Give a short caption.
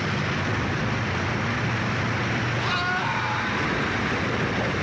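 Waterfall pouring: a steady, dense rush of water that holds unchanged throughout.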